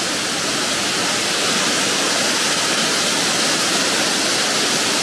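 A 32 m waterfall plunging into its pool close by: a steady, full rush of falling water.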